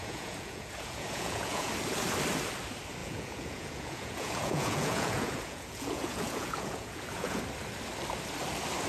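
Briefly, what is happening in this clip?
Small ocean waves breaking and washing up the beach.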